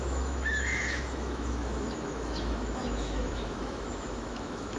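Outdoor pond ambience with distant birds calling, among them Chinese bamboo partridges; one short call stands out about a second in. A low rumble runs through the first three seconds.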